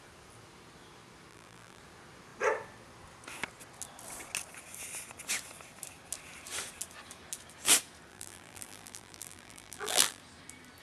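Dog giving two short barks, one about two and a half seconds in and one near the end. Between them come light irregular clicks of claws on concrete as she walks about, with one sharp tap.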